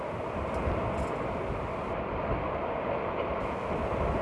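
Steady rush of water streaming along the hull of a sailing yacht moving fast under sail, with wind buffeting the microphone in low, uneven gusts.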